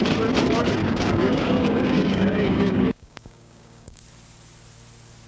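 Loud voices that break off abruptly about three seconds in, leaving a faint steady hum and hiss.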